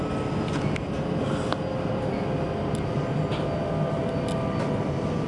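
Inside the passenger car of a JR West 321 series electric train running on the line: a steady rumble from the car and track, with a faint whine and scattered clicks and rattles.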